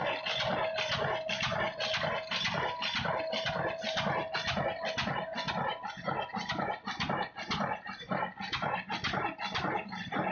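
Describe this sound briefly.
Old Ruston stationary diesel engine running at a steady speed, beating in a quick, even rhythm.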